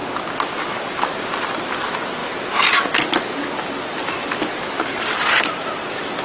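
Clear plastic blister pack crackling and clicking as it is handled and pulled away from its cardboard backing, with a short burst of crinkling about two and a half seconds in and another a little before the end.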